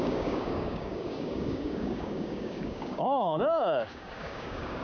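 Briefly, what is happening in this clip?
Surf breaking and washing up the sand in repeated swells, with wind rumbling on the microphone.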